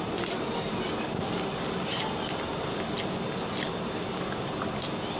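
Fingers mixing and kneading soft rice in a steel plate, with soft squelching and scattered small clicks, then chewing. A steady hiss runs underneath.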